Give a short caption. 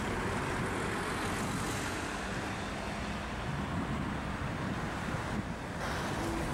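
Road traffic noise as Fiat Ducato ambulances drive past with no siren running, only their lights.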